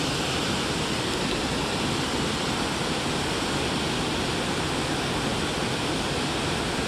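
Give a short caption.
Water pouring over a low river spillway dam, a steady rush of falling and churning water.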